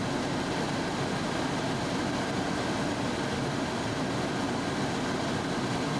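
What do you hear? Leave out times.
GM Astra's air-conditioning blower fan running, a steady loud rush of air out of the dashboard vent, with the A/C switched on and the vent air cooling.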